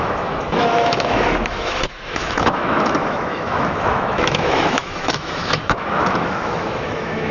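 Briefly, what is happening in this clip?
Skateboard wheels rolling steadily on a smooth skatepark floor, with sharp clacks of the board hitting the floor and ramp several times.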